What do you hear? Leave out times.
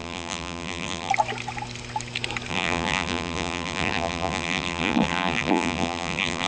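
Underwater ambience heard through a camera's waterproof housing: a steady low hum and faint hiss with scattered clicks and pops.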